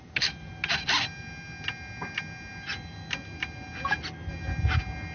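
RC airplane servos whirring in short, irregular bursts as the control surfaces are worked back and forth, with a faint steady high whine underneath. The servos are loud for their size, strong enough to flex the aileron.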